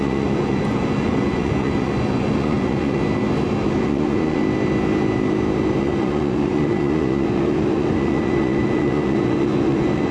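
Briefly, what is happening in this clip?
Steady cabin noise of a Boeing 747-400 airliner under way: an even rush of jet engine and airflow noise with a few constant low hums and a faint high whine, unchanging throughout.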